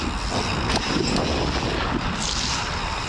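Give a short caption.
A mountain bike being ridden fast over dirt jumps and a wooden ramp deck: wind rushing over the microphone and tyre noise on dirt and plywood, with knocks and rattles from the bike over bumps.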